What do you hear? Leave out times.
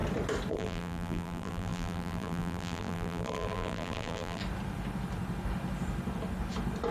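Automatic 12-volt popcorn machine running with a steady low hum, broken by several sharp metallic clanks and knocks as its cooking pot is tipped and handled.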